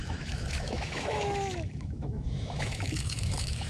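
Wind rumbling on the microphone with water sloshing and splashing around a small flat-bottomed boat while a fish is played on rod and line. A short falling tone sounds a little over a second in.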